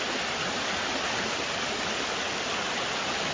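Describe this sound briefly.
Shallow stream water rushing and splashing over small rock cascades of a terraced waterfall: a steady, continuous rush of water.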